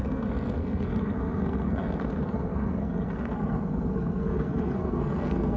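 Steady, loud noise from a military jet flying overhead, strongest in the low range.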